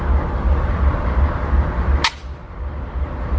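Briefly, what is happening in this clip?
Large diesel-electric locomotive engine idling at a standstill with a low, pulsing rumble.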